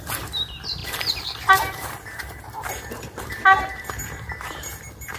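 Two cows walking on a soft dirt track, their hooves treading with soft scattered thuds, amid high chirping. Two short, sharp pitched calls stand out, about two seconds apart.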